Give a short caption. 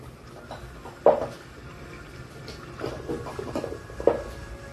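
Tomato paste and olive oil heating in a small stainless-steel pot, spitting with a handful of irregular sharp pops as it comes up to the boil.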